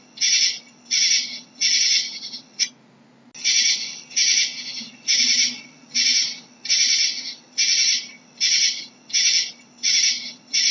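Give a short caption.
Katydid stridulating.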